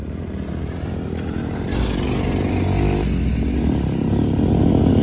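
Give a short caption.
Two dirt bike engines revving as the bikes ride up a dirt track, growing steadily louder as they approach.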